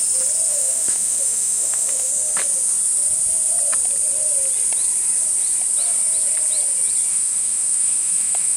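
Loud, steady high-pitched drone of summer cicadas. Under it, a low wavering call repeats several times, with a few light clicks.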